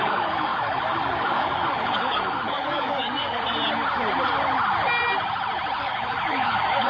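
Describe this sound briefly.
Several sirens sounding at once, their fast rising-and-falling yelps overlapping into a continuous wail, with voices underneath.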